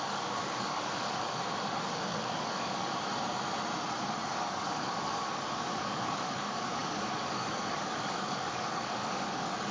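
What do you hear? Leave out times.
JQ9060 laser cutting machine running steadily during its pen-marking pass: an even mechanical hum with a few faint steady whining tones.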